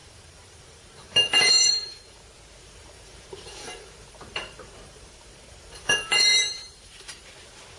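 Two sharp metallic clinks, each ringing briefly, about four and a half seconds apart, with a few faint clicks between: a steel socket and ratchet knocking on the front hub and bearing nut of a VW T25/T3 bus while the bearing nut is backed off to set the bearing preload.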